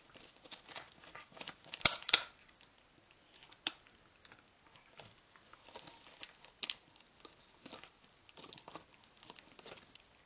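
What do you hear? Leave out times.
A terrier chewing a crunchy chew bone and tearing at its crinkly wrapper: scattered sharp crunches and snaps.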